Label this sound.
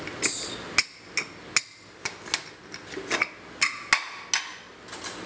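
pressure cooker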